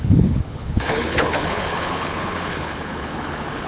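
Outdoor ambience: an irregular low rumble for about the first half-second, then, from about a second in, a steady even hiss with nothing standing out.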